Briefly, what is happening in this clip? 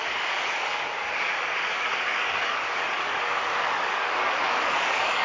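Boeing 747's four jet engines at takeoff thrust during the takeoff roll.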